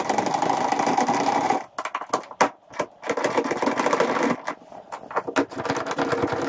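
A hex driver turning out the small hex screws that hold a roof rack rail down, giving runs of fast mechanical ticking in three spells with a sharp click between the first two.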